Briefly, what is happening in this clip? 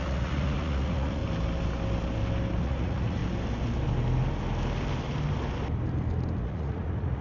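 Diesel engine of a military truck tractor running as it pulls an empty flatbed trailer away, with wind on the microphone.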